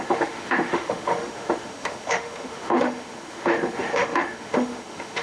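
Hand tools clinking and clattering on metal as a socket and torque wrench are tried on a nut of a Honda CBR1000F's rear shock linkage, with an open-ended spanner held on the bolt. An irregular string of sharp knocks, several ringing briefly.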